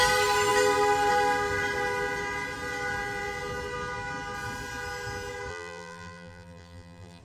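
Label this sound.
train horn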